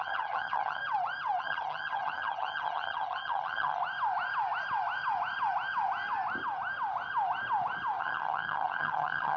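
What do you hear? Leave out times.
Ambulance siren in a fast yelp.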